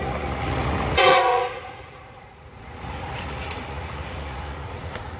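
A diesel locomotive's air horn blasting close by: a loud, steady chord of several notes that cuts off about one and a half seconds in. After it, a quieter steady low rumble of a train.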